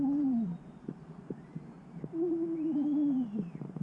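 A ghost-like "woooo" moan made twice, each a wavering, drawn-out tone that sinks in pitch at its end, with a few short clicks in the gap between them.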